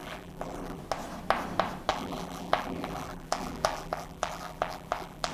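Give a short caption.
Chalk writing on a chalkboard: an irregular run of short taps and scratches as letters are chalked.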